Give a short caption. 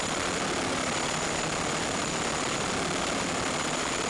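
Quadcopter's electric motors and propellers running steadily, heard from a microphone on board the craft: a dense rushing noise with a low hum and a thin, steady high tone.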